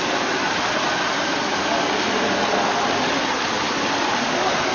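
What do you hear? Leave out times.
Water pouring steadily from spouts into an indoor pool, a continuous splashing rush, with people's voices chattering in the background.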